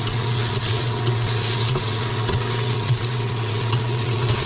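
Ground pork, pork cubes and sliced Vienna sausage sizzling steadily in a stainless steel pot while being stirred with a spatula, with a few faint light ticks of the spatula against the pot and a steady low hum underneath.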